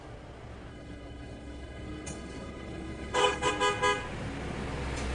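Vehicle horn giving about four quick toots a little past the middle, over a low engine rumble that grows louder toward the end.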